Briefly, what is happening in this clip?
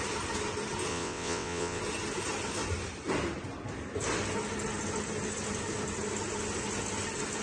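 Automatic chain-link fence weaving machine running with a steady mechanical clatter.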